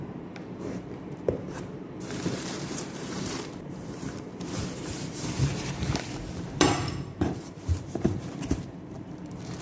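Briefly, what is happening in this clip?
Rustling and crinkling of packaging (foam wrap, plastic bags and cardboard) as a boxed chandelier is unpacked, with a few sharp knocks and clinks as its metal parts are handled.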